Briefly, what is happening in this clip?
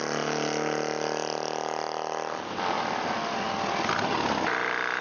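Racing motorcycle engines at high revs, the pitch climbing and dropping again and again with throttle and gear changes.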